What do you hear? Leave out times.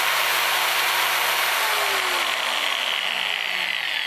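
180 mm angle grinder switched straight on with no soft starter, jumping up to full speed, which draws a starting current far above 5 A. It runs at a steady loud whine.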